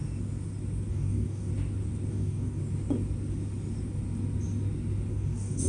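Steady low rumbling hum of restaurant room noise, with no distinct event standing out.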